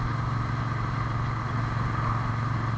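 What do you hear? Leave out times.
Moto Guzzi V7 Classic's air-cooled transverse V-twin running steadily at road speed through twin megaphone exhausts, heard from the rider's seat.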